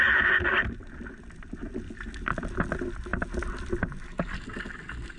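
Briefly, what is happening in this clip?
Underwater sound of a band speargun firing.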